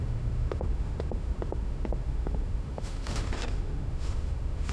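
Footsteps of hard-soled shoes on a hard floor, about two steps a second, walking away and fading out. Near the end a steady low electrical hum comes in.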